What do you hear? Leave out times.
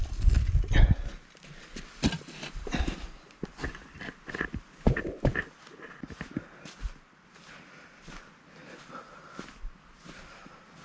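Footsteps on wet sand, a run of short, uneven scuffs and knocks at a walking pace.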